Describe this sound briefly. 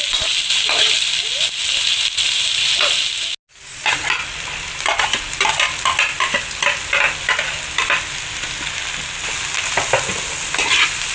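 Garlic, onion and leek sizzling in hot oil in a wok, with a metal spatula scraping and clicking against the pan as they are stir-fried.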